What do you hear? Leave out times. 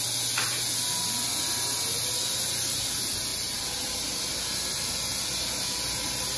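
Elevator relay controller in a machine room.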